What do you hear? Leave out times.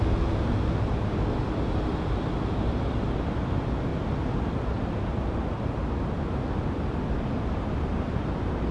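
Wind buffeting the camera's microphone: a steady low rumble with hiss above it, and no distinct sounds standing out.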